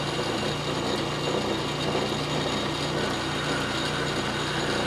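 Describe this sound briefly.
South Bend Model A metal lathe running steadily, its gear and belt drive giving a constant mechanical clatter, while the tool takes a light cut turning a 60-degree point on a spinning steel drill rod.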